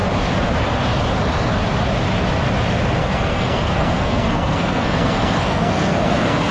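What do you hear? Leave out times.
A MiG-29K fighter's twin jet engines at takeoff power, a loud, steady jet noise, as it starts its run down the carrier deck for takeoff.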